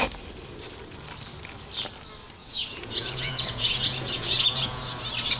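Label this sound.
knife chopping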